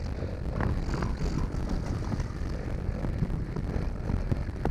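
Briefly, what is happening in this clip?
Mountain bike riding over a rocky forest trail, heard through a GoPro Hero5 Black's microphone as a steady low rumble with scattered knocks and rattles.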